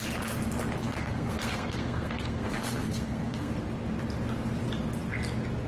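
Hands peeling and pulling apart shell-on seafood-boil shrimp and crab: scattered wet clicks and small cracks of shell, over a faint steady low hum.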